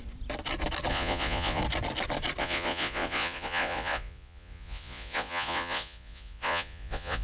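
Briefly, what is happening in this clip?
A hand-held stone scraping rapidly along a eucalyptus branch, working it into a bow for a bow drill, in quick rasping strokes.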